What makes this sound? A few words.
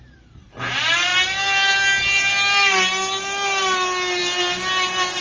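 electric planer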